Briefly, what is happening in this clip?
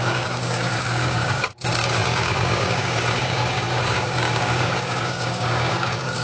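Scroll saw running and cutting through a wooden block: a steady motor hum with the fine blade's rapid up-and-down chatter in the wood.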